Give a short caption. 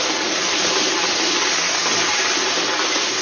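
Electric angle grinder with a sanding disc running steadily while sanding wood and black resin, a continuous whine over the rasp of the disc.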